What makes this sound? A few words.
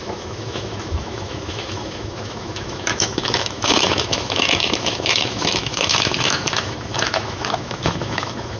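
frying pan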